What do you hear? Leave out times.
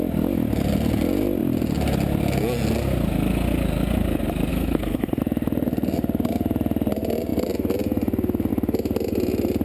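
Dirt bike engine running under throttle on a rough trail, loud and continuous.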